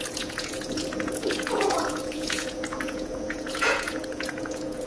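Sugar syrup being applied to a chocolate sponge cake layer: a dense run of small wet clicks and drips as the sponge takes it up, over a faint steady hum.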